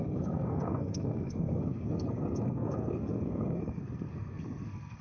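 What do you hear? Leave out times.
Grove truck-mounted crane's diesel engine running under load while it holds a heavy screen unit aloft.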